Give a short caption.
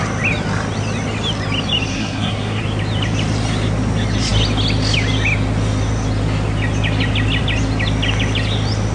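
Background birdsong: many short chirps and call notes from small birds, over a steady low hum.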